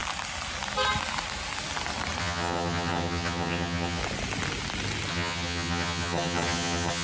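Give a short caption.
Rain falling on wet pavement: a steady hiss with scattered sharper taps and splashes.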